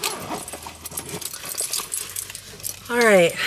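Keys jingling and clicking as they are handled inside a car, in many small light clicks. About two and a half seconds in, a woman's voice gives a short falling vocal sound.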